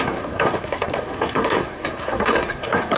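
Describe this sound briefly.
Rigid PIR foam insulation board being pressed onto stick pins and retaining clips pushed on over them.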